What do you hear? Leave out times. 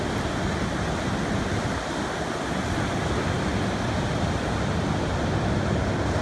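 Steady ocean surf washing on a sandy beach, with wind noise on the microphone.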